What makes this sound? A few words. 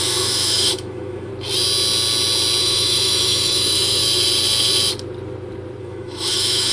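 servo motor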